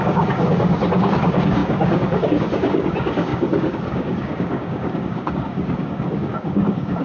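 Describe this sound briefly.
A steam-hauled train, headed by the British Railways Standard 9F 2-10-0 steam locomotive, running past.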